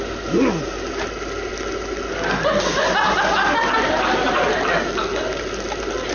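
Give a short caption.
Brief non-word vocal sounds and chuckling-like voice over a steady background hiss, ending in a loud short exclamation.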